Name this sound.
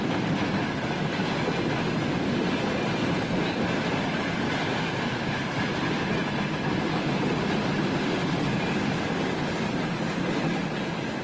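freight train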